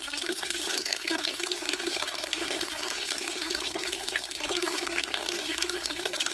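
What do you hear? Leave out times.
Water falling steadily from a spout into a temple's stone water trough (sugwak), splashing without pause.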